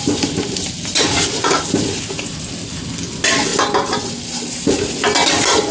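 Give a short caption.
Small boiled potatoes sizzling in butter in a steel frying pan. Several bursts of clinks and scrapes come as a spatula lifts the potatoes from the pan into a glass bowl.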